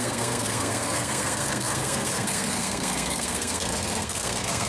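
A 1967 Pontiac GTO drag car's engine idling loudly and steadily as the car rolls slowly past at low speed.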